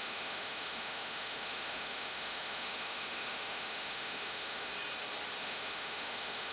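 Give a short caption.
Harbor Freight HVLP turbine paint sprayer running steadily, a constant motor whine under the loud hiss of air and paint from the spray gun.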